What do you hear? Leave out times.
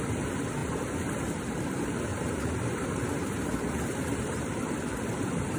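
Small rocky creek rushing over stone ledges in a low cascade of white water: a steady, unbroken rush.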